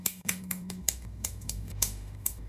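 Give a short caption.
Lego Technic plastic pieces clicking and snapping as they are handled and pressed together by hand.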